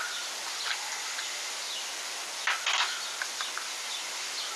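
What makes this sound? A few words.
frying food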